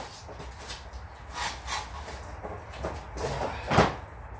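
Cardboard boxes and packaging being handled: scattered short rustles and scrapes, with one sharp knock about four seconds in, the loudest sound.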